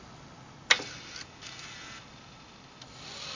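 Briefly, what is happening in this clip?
Tascam DA-30 mkII DAT deck tape transport.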